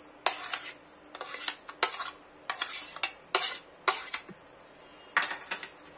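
Steel spoon scraping and knocking against a plastic bowl and a pan while scooping cooked grated apple into milk: a string of irregular clicks and short scrapes.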